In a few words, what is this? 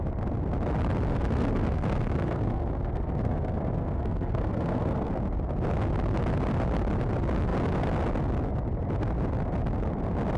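wind noise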